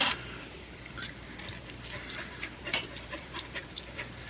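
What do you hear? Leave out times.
A dog panting quietly, with faint irregular clicks scattered throughout.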